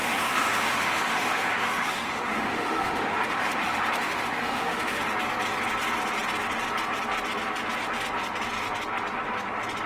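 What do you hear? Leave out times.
White powder spooned into water in a glass bowl, fizzing as it foams up.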